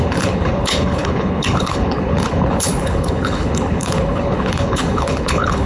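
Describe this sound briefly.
Close-up chewing and biting of oven-roasted crispy pork, with irregular crunches from the crackling skin and wet chewing between them.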